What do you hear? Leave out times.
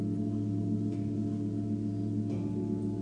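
Tibetan seven-metal singing bowls ringing in long, overlapping deep tones that waver with a slow beat.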